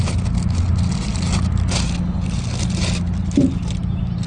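A clear plastic bag crinkling and rustling as a small part is handled, over a steady low hum. A single sharp knock about three and a half seconds in.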